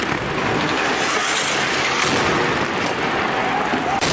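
Battle sounds: a dense rumble of gunfire with several sharp shots, then a loud explosion about four seconds in that dies away slowly.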